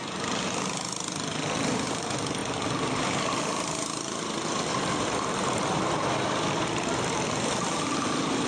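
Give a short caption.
Small go-kart engines running and revving as the karts drive past, their pitch rising and falling.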